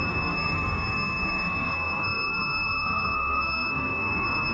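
RC airplane motor and propeller whining as heard from the onboard camera, the pitch drifting slowly down and up with throttle, over heavy wind rush on the microphone.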